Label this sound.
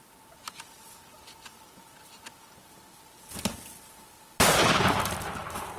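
shotgun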